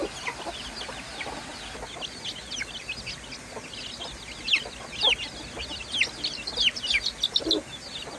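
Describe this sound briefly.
Free-range hens and chicks: chicks peeping in quick high chirps over a hen's repeated short clucks.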